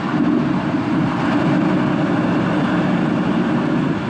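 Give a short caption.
Caterpillar 535D skidder's diesel engine running as the machine drives along pavement, its level rising and falling, with wind on the microphone.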